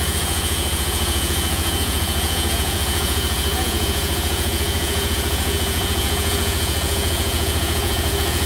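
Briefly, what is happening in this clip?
Sawmill vertical band saw running steadily with no load, not yet cutting. It makes a constant low drone with a thin high whine.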